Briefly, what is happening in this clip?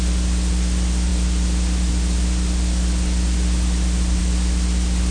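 Steady electrical mains hum and hiss from a sound system, with no voice coming through a dead microphone.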